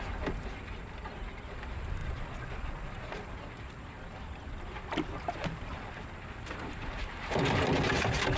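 A lobster bottom net being hauled by hand over the side of a small wooden boat: a low steady rumble of water and wind, a few scattered knocks, then a short burst of clattering and splashing about seven and a half seconds in as more net comes over the gunwale.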